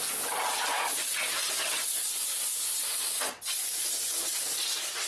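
Compressed air hissing from an air-compressor blow nozzle in a long, steady blast. It breaks off briefly about three and a half seconds in, then starts again.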